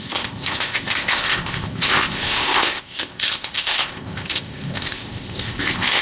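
Crinkling and rustling of the plastic wrapping around a new iPad as it is unwrapped and handled, with scattered small clicks and a louder stretch of crinkling about two to two and a half seconds in.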